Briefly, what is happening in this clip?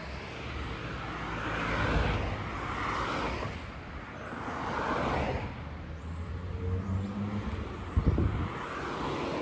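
Road traffic: a string of cars passing one after another, each bringing a swell of tyre and engine noise that rises and fades, over a steady low rumble.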